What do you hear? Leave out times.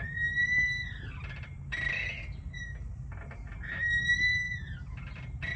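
Metal swing set's chain hangers squeaking as a swing goes back and forth.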